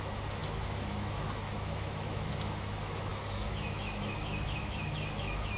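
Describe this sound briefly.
A handful of scattered sharp clicks over a steady low hum.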